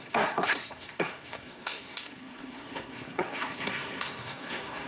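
Large knife cutting a whole skipjack tuna on a wooden chopping block: irregular sharp knocks and clacks of the blade against fish and block, several in the first second and a half and a few more spread through the rest.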